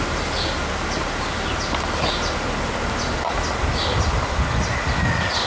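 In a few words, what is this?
field ambience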